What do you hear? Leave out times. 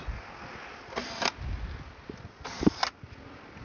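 Cordless electric screwdriver running screws into an amplifier cabinet's metal rear panel.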